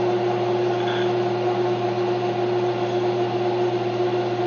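Grizzly G0602 bench metal lathe running steadily at 560 RPM, its motor and drive giving a constant hum with a few fixed tones, as the tool is fed in by hand towards the spinning cylinder.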